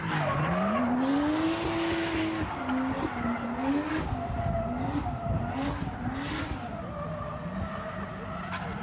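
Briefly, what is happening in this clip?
Drift car's engine revving hard, its pitch climbing and dropping again and again as the throttle is worked, with tyres squealing as the car slides sideways through the corners.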